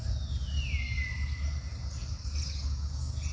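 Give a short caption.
Outdoor ambience of scattered short bird chirps over a steady low rumble.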